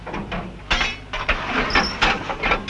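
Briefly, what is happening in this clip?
Fireman's metal tools clanking and scraping at a steam locomotive's open firebox.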